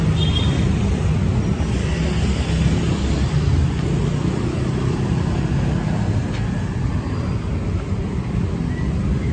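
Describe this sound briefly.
Street traffic.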